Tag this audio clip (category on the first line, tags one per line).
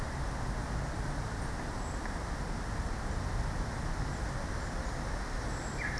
Soundscapes > Nature
phenological-recording
natural-soundscape
sound-installation
raspberry-pi
artistic-intervention
alice-holt-forest
modified-soundscape
data-to-sound
weather-data
nature
soundscape
Dendrophone
field-recording